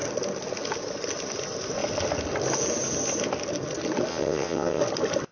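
Underwater sound picked up through a camera housing: a steady bubbling, crackling rumble with scattered small clicks, and a brief high hiss a little past halfway.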